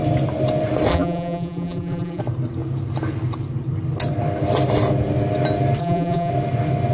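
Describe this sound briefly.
Wooden chopsticks clicking against a ceramic noodle bowl a handful of times while noodles are eaten, over a steady low hum.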